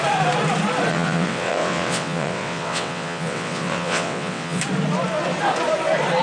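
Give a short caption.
Footballers' shouts and calls on an open pitch.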